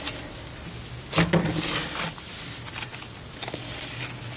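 Cloud butter slime (glue slime with instant snow and soft clay) being stretched and pulled apart by hand, with faint soft crackling. A sharp click about one and a half seconds in, and a smaller one near four seconds.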